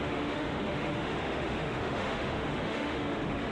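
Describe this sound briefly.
Motor and spinning propeller of a radio-controlled model airplane in flight, heard from a camera mounted on the plane: a loud, steady drone mixed with wind rushing over the microphone. A faint hum sits under the noise.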